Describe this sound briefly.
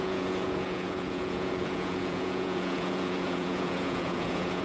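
Jet ski engine running steadily at towing speed, pulling a water skier, over the rush of water in its wake.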